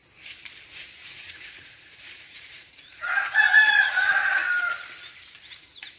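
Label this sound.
rooster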